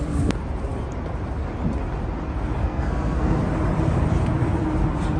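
Steady low rumble of vehicle noise with a faint engine hum, and a sharp click about half a second in.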